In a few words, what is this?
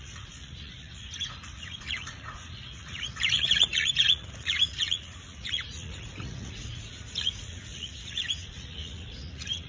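budgerigar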